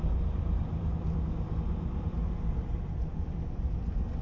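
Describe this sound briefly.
DAF XF 480 lorry under way, heard from inside the cab: its PACCAR MX-13 six-cylinder diesel running steadily, mixed with tyre and road noise into a low drone.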